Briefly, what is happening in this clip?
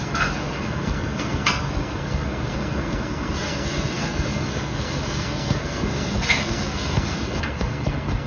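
Chinese cleaver chopping and mincing pork back fat on a plastic cutting board: quick repeated chops knocking on the board.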